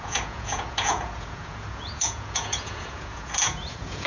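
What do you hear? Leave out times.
Briggs & Stratton V-twin flywheel turned slowly by hand.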